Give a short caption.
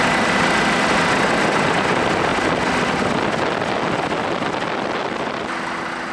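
Steady helicopter noise heard from aboard the aircraft.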